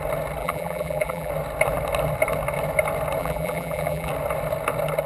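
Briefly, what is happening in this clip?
Bicycle riding at speed, heard from a handlebar-mounted camera: steady wind and road noise with frequent small clicks and rattles.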